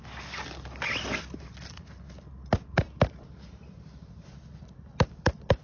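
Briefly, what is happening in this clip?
Cardboard boxes and packaging being handled and opened: cardboard scraping and rustling, with many sharp knocks and taps at irregular intervals.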